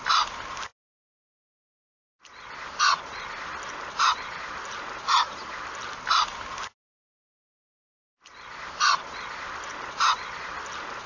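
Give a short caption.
Egyptian goose calling.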